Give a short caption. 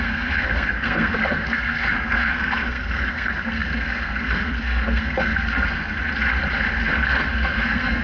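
Water rushing along a Sprint 15 catamaran's hull as it sails, with wind buffeting the microphone.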